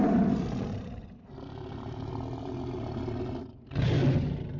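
Tiger roaring twice, once at the start and again about three and a half seconds in, with a quieter, steadier growl between.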